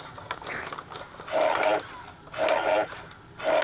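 Chrome toy robot's motors whirring in three short bursts about a second apart.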